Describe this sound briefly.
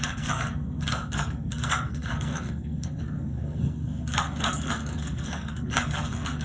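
Plastic Rubik's cube being turned rapidly by hand, an irregular stream of clicks and clacks as its layers snap round, over a steady low hum.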